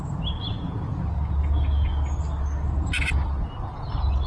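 Birds calling: scattered short chirps and a sharp double call about three seconds in, over a low wind rumble on the microphone.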